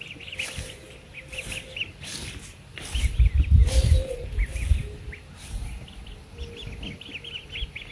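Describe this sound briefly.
Ducklings peeping.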